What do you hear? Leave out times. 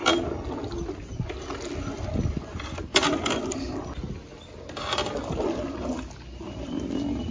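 A long-handled metal ladle stirring and scraping the bottom of a large aluminium pot of thickening milk payasam, in irregular scrapes and knocks. The milk is kept moving so it does not catch and burn on the bottom.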